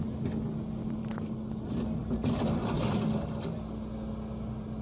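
Excavator's diesel engine running steadily, with scattered clicks and knocks, and a louder rough burst of noise lasting about a second near the middle.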